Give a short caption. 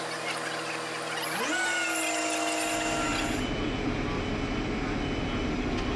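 A heavy mobile crane's diesel engine running steadily during a lift, with scattered metallic clicks.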